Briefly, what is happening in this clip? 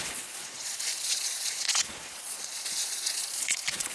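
Handful of pasture grass being plucked and handled: faint rustling of stems with a few short, sharp snaps spread through.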